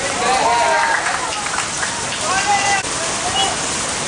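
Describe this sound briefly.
Heavy rain falling steadily.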